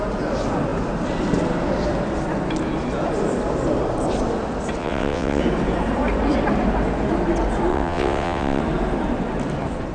cologne, zülpicher platz, inside the herz jesu church
inside a church, a choir gathering for rehearsal
soundmap nrw - social ambiences and topographic field recordings